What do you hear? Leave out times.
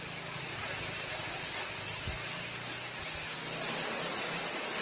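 Suzuki pickup truck's engine running at low speed as it turns around, a steady hum over the even hiss of rain on a wet street.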